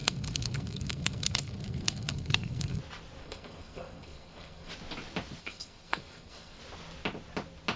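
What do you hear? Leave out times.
Wood fire in a small steel wood stove, crackling and popping with scattered sharp snaps.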